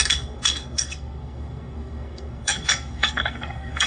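Small ceramic dishes clinking, a handful of sharp clicks in two bunches, in the first second and again around the third second, as the dishes are tipped over a pan and set down on the countertop.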